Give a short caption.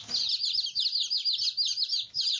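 A crowd of chicks peeping.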